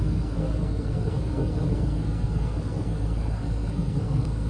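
Steady low rumble of a moving Melbourne tram, heard from inside the passenger cabin.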